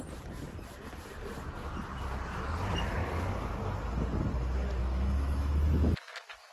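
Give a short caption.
Road and wind noise of a moving city bus heard through its open side window, with the bus running at speed.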